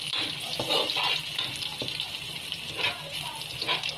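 Minced garlic sizzling in hot oil in a wok as it browns, stirred with a spatula that scrapes and clicks against the pan several times.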